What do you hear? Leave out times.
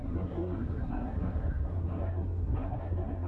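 JR 115 series 1000 electric train standing at the platform before departure: a steady low hum from its onboard equipment.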